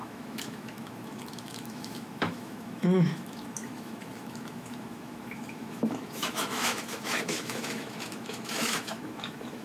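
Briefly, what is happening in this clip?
Close-miked eating: a person bites into a slice of pepperoni pizza and chews.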